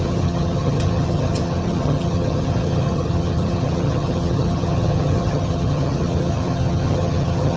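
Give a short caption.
Window air conditioner running: a steady low hum with an even whir of its fan.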